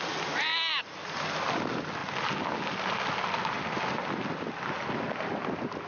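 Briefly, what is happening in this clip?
Heavily loaded Chevrolet pickup truck driving slowly up a gravel driveway, its tyres crunching on the stones, with wind on the microphone.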